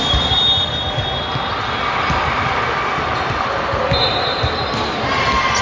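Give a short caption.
Gymnasium din with scattered thuds of volleyballs bouncing and being hit on a hardwood court, and faint distant voices.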